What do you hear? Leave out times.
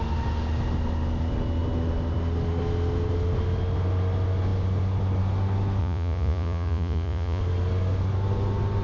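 Outboard motor pushing a small aluminium jon boat at speed.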